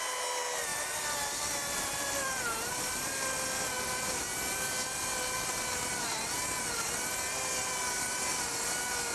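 Makita 40V XGT brushless rear-handle 7-1/4-inch circular saw cutting a long way through a 2x4 screwed to OSB: a steady motor whine over the rasp of the blade in the wood. The pitch dips slightly about a third and two-thirds of the way through as the saw bogs down a little under load, without slowing much.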